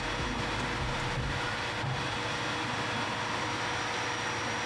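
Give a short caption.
Dust collector vacuum on a benchtop blasting cabinet running steadily, with a few light knocks as a valve cover is set inside and the cabinet's side door is shut.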